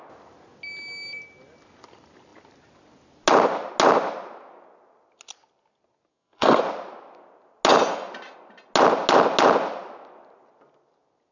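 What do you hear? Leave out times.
Pistol gunfire in a USPSA practice string.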